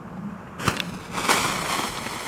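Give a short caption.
Funke Tuono firecracker's fuse hissing.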